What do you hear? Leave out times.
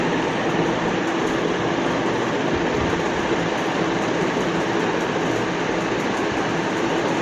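Steady background rushing noise with a constant low hum from a running machine, unchanging throughout.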